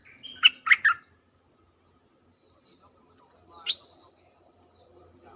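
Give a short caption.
Caged decoy bulbul singing in short phrases of bright, rising chirps.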